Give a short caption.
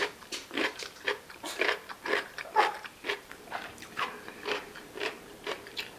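Close-up crunching of chonggak (ponytail radish) kimchi being bitten and chewed.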